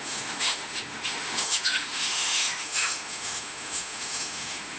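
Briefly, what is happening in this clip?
High-pressure water jet from a 3 HP induction-motor pressure washer hissing and spattering against a motorcycle.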